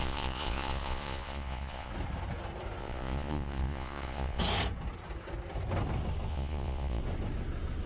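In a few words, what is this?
tractor engine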